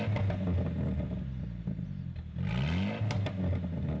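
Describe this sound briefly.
Mercedes-Benz E300 coupe's 2.0-litre turbocharged four-cylinder revved repeatedly at a standstill through an Fi valvetronic exhaust with its valves open. About ten quick blips each rise and fall in pitch, with crackles as the revs drop.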